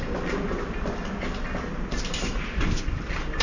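Electric scooter rattling and knocking as it goes down a flight of concrete steps, with a heavy thump at the end as it reaches the bottom.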